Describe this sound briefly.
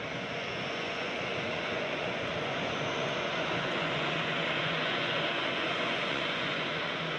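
Boeing 737 BBJ's CFM56-7 turbofan engines running at taxi power.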